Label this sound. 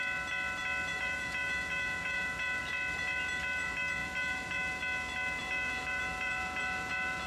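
crossing bell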